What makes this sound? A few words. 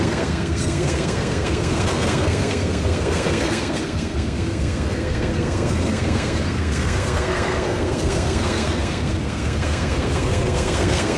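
freight train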